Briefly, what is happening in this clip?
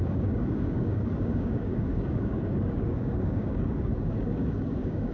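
Automatic car wash heard through the car roof and sunroof glass from inside the cabin.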